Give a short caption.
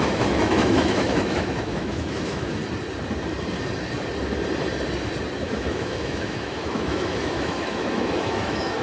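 Freight train tank cars rolling past, their steel wheels running over the rails.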